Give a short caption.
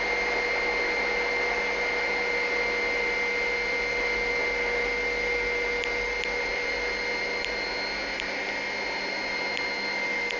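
Helicopter engine and rotor noise heard through the cabin intercom: a steady hum with constant whining tones as the helicopter comes in and sets down on the snow.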